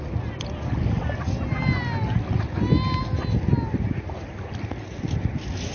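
Wind buffeting the microphone at the water's edge, a steady low rumble. Two high-pitched calls rise above it: a short falling one about one and a half seconds in, and a longer one that rises and falls about a second later.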